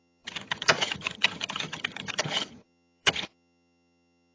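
Rapid clatter of keyboard-typing clicks, about two seconds long, then one short sharp burst about half a second later.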